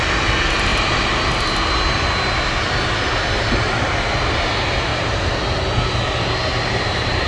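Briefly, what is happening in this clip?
Boeing 747-400 freighter's four jet engines at taxi power as it lines up for takeoff.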